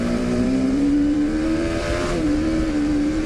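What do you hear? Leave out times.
TVS Apache RR310's single-cylinder engine pulling under acceleration.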